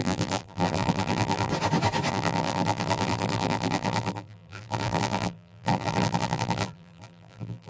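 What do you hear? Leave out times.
A power saw with a thin vertical blade rising through a table cuts pine strips in fast strokes, stopping briefly a few times.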